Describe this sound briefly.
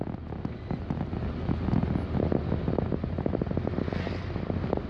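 A moving vehicle heard from inside: a steady engine hum with a dense, rapid crackling rattle running through it.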